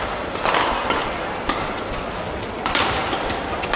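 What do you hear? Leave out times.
Badminton rackets striking a feathered shuttlecock in a fast doubles rally.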